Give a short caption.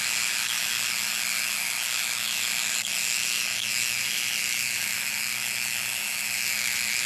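A twin carbon arc torch's arc crackles and buzzes over a steady electrical hum from its power source.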